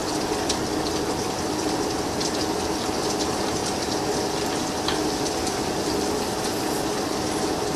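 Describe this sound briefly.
Heavy storm rain pouring steadily, with a faint steady hum underneath.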